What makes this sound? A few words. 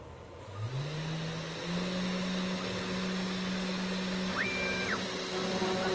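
CNC router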